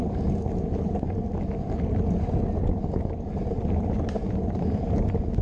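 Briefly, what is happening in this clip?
Steady rumble of a mountain bike rolling fast over a dirt singletrack, with wind on the bike-mounted camera's microphone and scattered small clicks and rattles from the bike.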